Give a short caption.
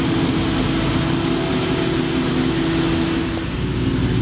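A Claas Jaguar 960 forage harvester chopping maize and a Fendt tractor pulling a silage trailer, their engines running steadily under load.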